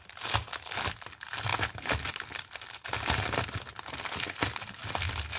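Plastic bags of diamond-painting rhinestones crinkling and rustling continuously as they are handled, a steady crackle of many small rapid crackles.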